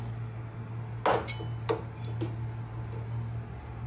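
A sharp metal clink about a second in, then two lighter knocks: a steel tumbler tapping the rim of a pressure cooker as soaked tamarind water is poured in. A steady low hum runs underneath.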